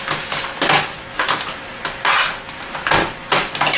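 Plastic clips and edges of an LCD monitor's rear cover snapping and clicking as the cover is pried loose by hand: a run of sharp clicks, about two a second.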